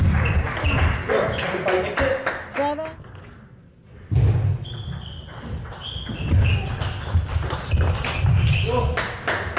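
Table tennis play: a plastic ball struck back and forth by rubber-faced rackets and bouncing on the table in a series of sharp clicks. The sound drops out for a moment about three and a half seconds in, then play picks up again with a hard strike.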